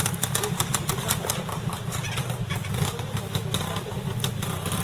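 Classic trials motorcycle engine running steadily at low revs as the bike is ridden slowly over rocks in a trials section.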